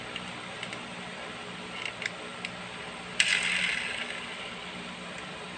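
Pull-back motor of a Kinsmart 1:36 Subaru Impreza WRC die-cast model let go while the car is held upside down: a few small clicks, then a sharp click about halfway through and a whirr from the freely spinning wheels that fades over about a second. A steady low hum runs underneath.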